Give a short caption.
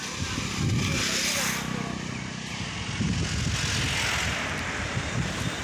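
Heavy-haul truck engine and road traffic running steadily as the multi-axle trailer convoy moves.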